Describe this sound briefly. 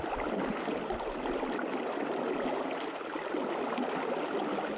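River water flowing steadily: an even, unbroken rush of moving water.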